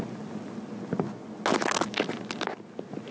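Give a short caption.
A young bearded dragon's claws scrabbling and scraping over the recording device right at the microphone: a quiet start.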